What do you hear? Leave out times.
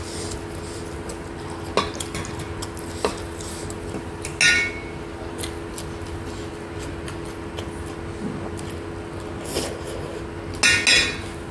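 Wooden spoon and fork knocking and scraping against a metal bowl of noodle soup.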